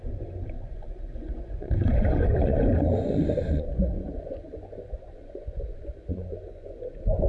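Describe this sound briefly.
Underwater recording of a diver breathing out.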